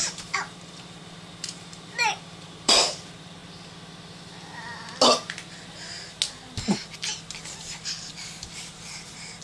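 A toddler making short, scattered vocal noises, coughs and grunt-like sounds a couple of seconds apart, with the loudest about two and a half seconds in. Small clicks come from handling a plastic toy pistol, over a steady low hum.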